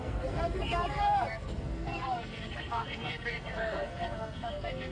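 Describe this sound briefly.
Several people talking at once, indistinct, over a steady low engine rumble.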